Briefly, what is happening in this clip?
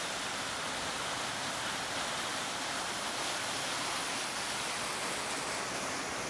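Steady rushing of rain and floodwater.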